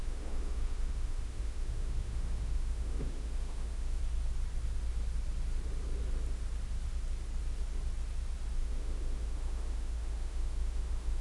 Roman Catholic church, Farna 9 street, Srem - bench wriggle
(binaural rec, please use headphones) recorded in an empty church. at the beginning just the ambience of the church, some noises from the street coming through the door. around one minute mark I started to move about on the wooden bench, pressing on it with my feet and arms. you can hear the crackle of the wood reverberated in the church. and rustle of my jacket. and my breathing. gain was set very high. (Roland R-07 + Luhd PM-01 bins)